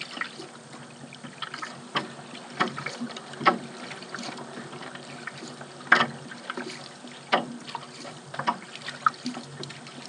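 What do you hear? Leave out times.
Paddle strokes in the water.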